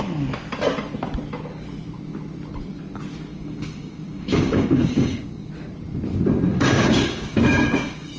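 Hand tools clanking and scraping against a steel wheel rim as a tire is levered onto it by hand, in three short bursts of knocks and scrapes, the middle one with a brief metallic ring.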